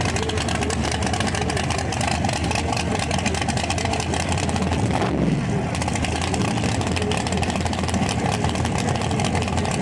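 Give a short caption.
Drag racing cars' high-powered engines running loudly.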